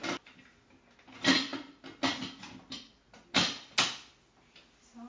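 Stainless-steel pressure cooker's lid being fitted and locked shut: a series of sharp metal clanks and clicks, about five of them.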